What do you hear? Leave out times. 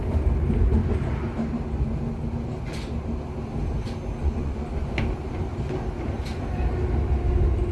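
Budapest H5 HÉV suburban electric train heard from inside a passenger carriage while running: a steady low rumble of wheels on track with a constant hum and a few sharp clicks.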